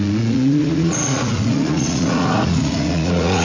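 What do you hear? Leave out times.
Off-road racing buggy's engine revving hard, its pitch rising and falling again and again as the driver works the throttle through the course.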